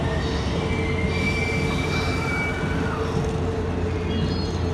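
Series E257 electric train moving slowly along the platform, with a steady low hum and thin high-pitched wheel squeals that come and go.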